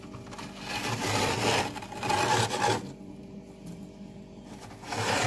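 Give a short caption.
Bare fingers scraping thick frost off the inside walls and evaporator cover of a freezer.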